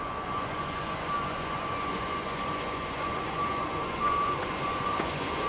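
Railway station background noise with a steady high-pitched whine that runs on, with small breaks, over an even rumble.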